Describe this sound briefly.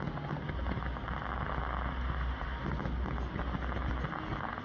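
Aerial fireworks display.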